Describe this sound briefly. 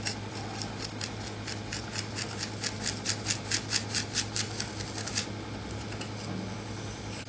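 Close-up crackling and scratching of fingers and a wooden comb working through coarse hair as cornrows are taken down.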